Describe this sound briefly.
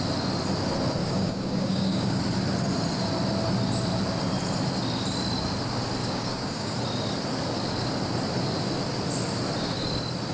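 Steady outdoor insect chorus of crickets trilling, with short high chirps scattered through it.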